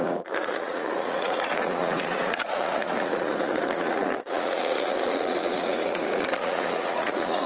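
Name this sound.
skateboard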